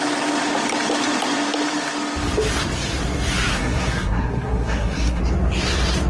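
A few faint clinks of a metal fork against a ceramic salad bowl. About two seconds in, the sound changes to a low rumble with soft rustling swishes.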